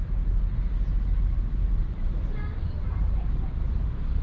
仁愛兒童公園, Banqiao Dist., New Taipei City - in the Park
in the Park, Traffic sound, Child, sound of the birds